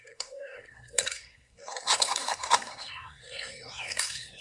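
Plastic toy excavator clicking and rattling as its arm and bucket are worked by hand over a toy tractor's plastic bin, with a sharp click about a second in and a dense burst of rattling clicks around two seconds in.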